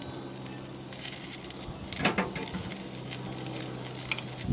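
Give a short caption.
Meat and vegetables sizzling on a barbecue grill.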